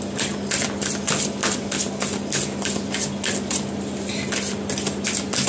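A deck of tarot cards being shuffled by hand: a run of short, sharp snaps, about three a second, starting about half a second in, thinning out for a moment past the middle and picking up again near the end.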